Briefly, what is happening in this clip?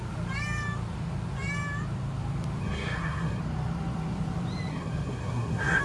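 Tabby cat meowing repeatedly.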